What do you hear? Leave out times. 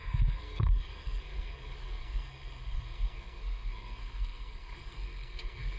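Modified four-wheel-drive crawling over a rocky track: a low engine and drivetrain rumble with irregular knocks and thumps as the vehicle and its mounted camera jolt over rocks.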